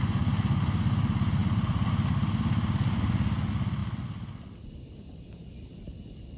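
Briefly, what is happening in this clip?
A small engine running steadily.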